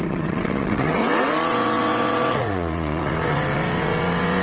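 Mercury 150 hp inline-six two-stroke outboard revving: it climbs sharply about a second in, holds high for about a second, drops back, then climbs again more slowly and holds. The engine is down on power and not reaching its full RPM.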